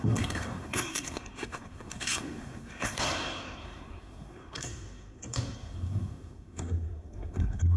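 Scattered clicks, clinks and knocks of a plastic platform pedal being handled and threaded by hand onto a bicycle crank arm. One sharper metallic clink with a short ring comes about three seconds in.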